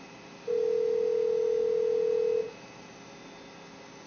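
Skype ringback tone for an outgoing call, version 1.3.0.53 on Linux: one steady low tone, about two seconds long, starting under a second in. It plays clean and unbroken, the sign that the freshly restarted Skype is not hitting the CPU-pinning bug that breaks up its audio.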